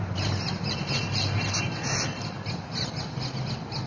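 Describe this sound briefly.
Birds calling and chirping.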